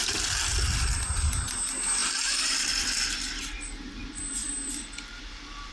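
Electric eight-wheel-drive RC crawler driving over gravel and dirt: a thin high motor whine with dense clicking and rattling from the gear drivetrain and its tyres on loose stones, loudest about two seconds in.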